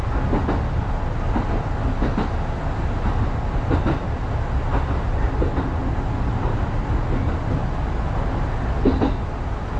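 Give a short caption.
Electric commuter train running along single track, heard from inside the front car: a steady low rumble from the running gear, with irregular clicks and knocks from the wheels on the track.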